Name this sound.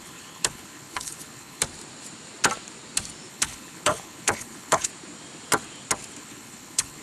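hammering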